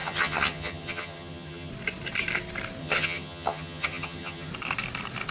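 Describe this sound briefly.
Plastic clicks and taps as a Takara Tomy Plarail EF510 toy locomotive's shell and battery/motor unit are handled and snapped back together.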